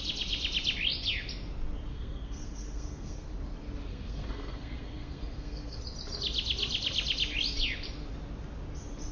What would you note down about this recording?
birds, bees, winds, faraway train and chain saw ....